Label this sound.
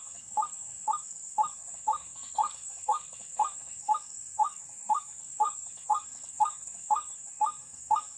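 waterhen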